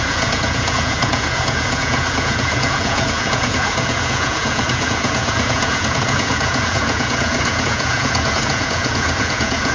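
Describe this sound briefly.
Wood lathe's motor running at a steady speed, an even hum with a whirring hiss.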